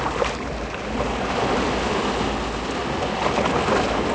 Dubrovnik Rocky Beach Sea by the Wall 02
Recorded at the beach of the City Wall of Dubrovnik, Croatia
Adriatic, Beach, Croatia, Dubrovnik, Ocean, Rocks, Sea, Splash, Summer, Wall, Water, Waves